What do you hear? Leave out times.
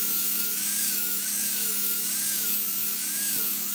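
A workshop power tool runs with a steady whine.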